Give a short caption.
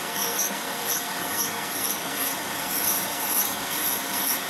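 Electric podiatry nail drill running with a steady whine while its rotary burr grinds down a toenail thickened by fungal infection.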